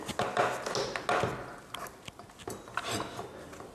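A series of sharp clicks and knocks from a switched-off Redstone plunge-cut circular saw being handled on its guide rail while its cutting depth is set. There are four louder ones in the first second and a half and fainter ones after.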